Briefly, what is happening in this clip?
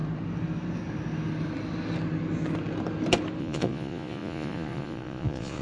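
Steady low hum of a car.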